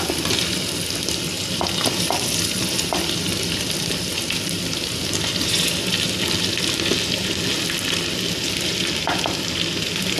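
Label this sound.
frying food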